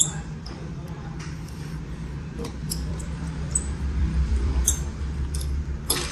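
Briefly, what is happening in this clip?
Scattered light clicks and taps of a phone and small repair tools being handled during a screen replacement, over a low steady rumble.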